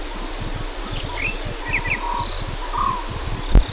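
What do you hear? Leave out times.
Night ambience in the African bush.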